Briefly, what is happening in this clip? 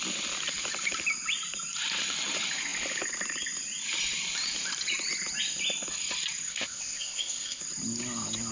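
Riverside forest wildlife at dawn: many short bird chirps and insect calls.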